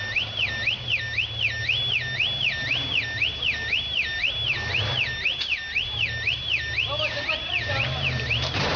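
Car alarm sounding: a siren tone sweeping up and down about two and a half times a second, without a break, over a low steady hum.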